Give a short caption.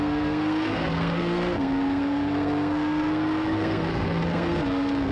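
Porsche 911 GT2 RS Clubsport's twin-turbo flat-six at racing pace, revving up through the gears with quick breaks at each upshift and falling back when lifting and downshifting for corners, several times over.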